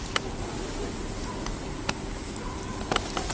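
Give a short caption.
Steady low background hiss of a quiet night outdoors, with a few faint sharp clicks scattered through it.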